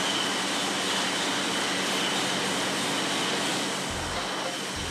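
Beer bottling line running: brown glass bottles jostling along a conveyor amid a loud, steady machine rattle and hum, with a thin high whine held throughout. Near the end, low thuds about once a second start.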